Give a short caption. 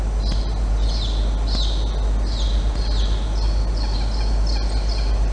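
Peregrine falcon calling.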